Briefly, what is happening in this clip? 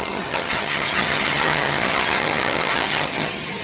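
Forced-air dog grooming dryer blowing a loud, steady rush of air through its hose and nozzle onto the dog's coat.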